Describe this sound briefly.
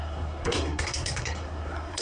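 A long click-type torque wrench tightening the cylinder head stud nuts of a 7.3 IDI diesel to 95 ft-lb. Its ratchet clicks quickly on the back strokes.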